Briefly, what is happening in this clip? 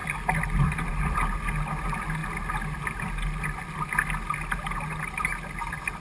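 Water rushing and splashing along the hull of a small sailing keelboat under way, steady throughout, with a few sharp knocks.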